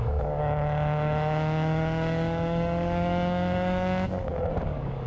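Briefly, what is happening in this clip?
Turbocharged Subaru STI flat-four with a rotated turbo kit and Cobb cat-back exhaust, pulling hard through the gears: loud.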